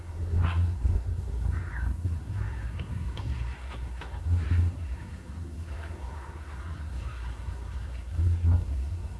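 Crow-like caws from birds over a steady low rumble, with a few light clicks.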